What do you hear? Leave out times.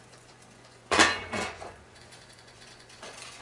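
Heavy cast iron lid set down on a cast iron skillet.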